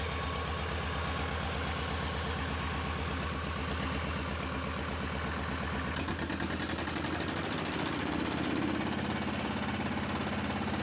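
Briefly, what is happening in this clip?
Deutz diesel engine of a homemade tractor running on test, driving its V-belt pulley drive.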